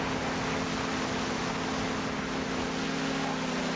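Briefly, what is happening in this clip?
Drone's electric motors and propellers humming steadily, heard from the camera on board, with a hiss of rushing air.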